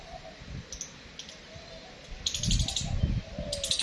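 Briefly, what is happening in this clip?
Short, sharp chirps from small animals, scattered irregularly throughout.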